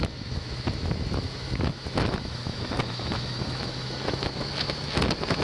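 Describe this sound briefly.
Wind buffeting the microphone of a camera on a moving motorcycle, over the steady low hum of the bike's engine.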